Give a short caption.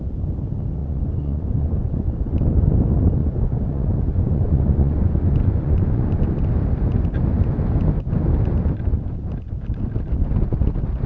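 Wind rushing over the microphone of a camera on a balloon payload string as it swings in flight.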